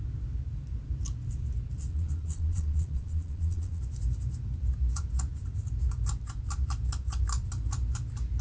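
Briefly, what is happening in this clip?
Plastic comb and fingernails scratching a dry, flaky scalp between locs, lifting dandruff flakes.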